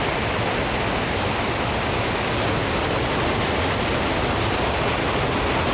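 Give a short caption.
Steady rushing of a mountain stream over rocks.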